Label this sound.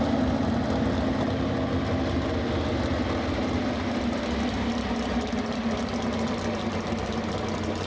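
truck engine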